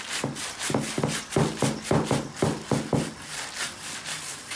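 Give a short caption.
A plastic-gloved hand pressing oiled spaghetti down into a glass baking dish.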